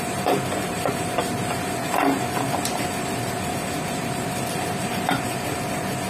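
Rocks being set in place by hand in a dry glass aquarium tank: about five light, sharp knocks and clicks of stone on stone or glass, the loudest a short rattle about a third of the way in. A faint steady hum runs underneath.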